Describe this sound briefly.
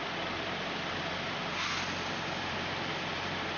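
Heavy diesel truck engine idling with a steady low hum.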